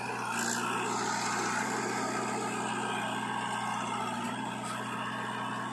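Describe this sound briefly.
Diesel engines of a JCB 3DX backhoe loader and a Mahindra farm tractor running as the tractor is loaded with soil.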